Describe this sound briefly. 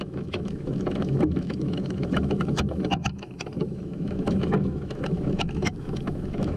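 Heavy rain and hail hitting right at the camera: a dense, steady rush with many sharp ticks of drops and hailstones striking the camera and the wooden deck, easing briefly a few times.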